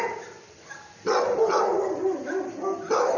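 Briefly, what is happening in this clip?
Several dogs barking and yipping in a shelter kennel, barks overlapping in a near-continuous din with a few short lulls.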